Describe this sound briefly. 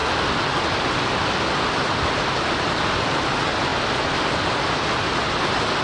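Steady monsoon rain hissing on the enclosure's windows and roof.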